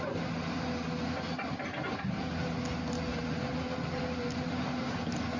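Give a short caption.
Steady engine-like running with a low humming drone that holds level throughout, and a few faint light clicks.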